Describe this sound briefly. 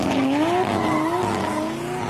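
Cars drifting in donuts: engines revving up and down over and over as the throttle is worked, over the steady squeal and hiss of rear tires spinning against the pavement.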